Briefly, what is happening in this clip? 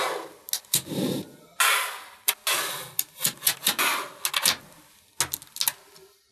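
Small neodymium magnetic balls clicking and snapping together as they are set in place one by one, in irregular sharp clicks with short stretches of denser rattling in between.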